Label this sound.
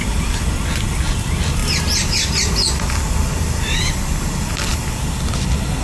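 animal chirps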